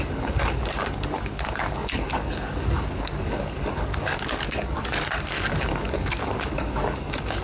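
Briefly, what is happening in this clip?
Close-up eating: a person biting and chewing gimbap (Korean seaweed rice roll).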